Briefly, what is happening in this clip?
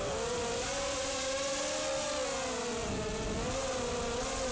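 Brushless motors and props of a ZMR250 racing quadcopter whining close up, from its onboard camera, the pitch rising and dipping continually as the throttle changes, over a rough rumble of wind.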